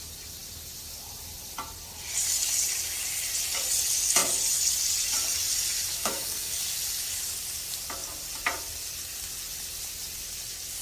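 Chicken sizzling on a Blackstone flat-top griddle while a metal spatula turns the pieces, clicking and scraping on the steel plate about once a second. The sizzle swells about two seconds in as pieces are flipped.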